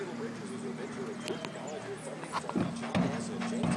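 A filly's hooves knocking on the floor of a horse trailer as she steps up and loads in: a handful of sharp, uneven knocks, the loudest about three seconds in.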